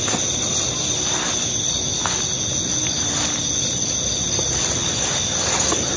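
Crickets and other night insects calling steadily in high, unbroken tones, over a low rustling haze, with a few sharp clicks just after the start.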